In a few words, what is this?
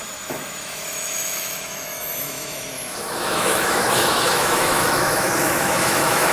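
model jet turbine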